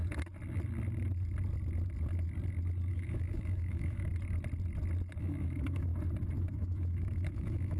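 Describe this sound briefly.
Steady low rumble and rattle of a mountain bike riding over a rough dirt trail, heard through a saddle-mounted GoPro's waterproof housing.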